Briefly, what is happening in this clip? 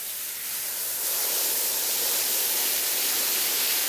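Water spraying from a hose's shower-head watering wand onto loose soil.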